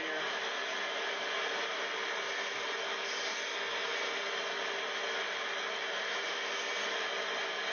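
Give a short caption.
Vacuum cleaner running loudly and steadily, sucking leftover glass fragments from a burst bulb out of the crevices inside a lighting fixture.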